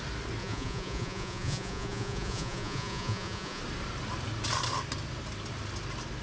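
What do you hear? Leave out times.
Steady low rumble of motor traffic in a busy street market, with a few short clatters.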